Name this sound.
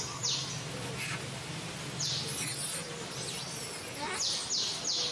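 chirping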